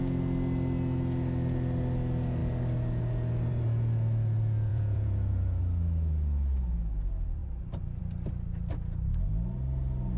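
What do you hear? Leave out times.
Autozam AZ-1's small turbocharged three-cylinder engine, fitted with a catalyst downpipe and dual-tip muffler, heard from inside the cabin with the windows closed while driving.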